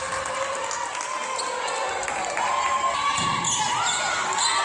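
Volleyball rally in an echoing gym: sharp hits of the ball mixed with players' drawn-out shouts and calls.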